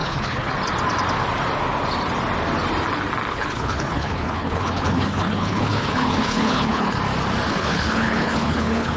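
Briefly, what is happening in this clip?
A flock of Eurasian tree sparrows chirping, many short overlapping calls, over a steady low rumble.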